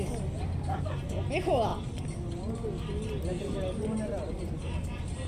Cl., Bogotá, Colombia - Interludios U Pedagógica 2022
Es la jornada 2022 de Interludios, un espacio de reflexión y creación desde las artes escénicas, dramaturgias y sonoras.
Registrado en formato bianual con Zoom H3-VR